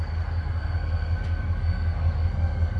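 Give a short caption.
EMD SD40 diesel locomotive's 16-cylinder two-stroke engine running steadily as the unit moves through the yard.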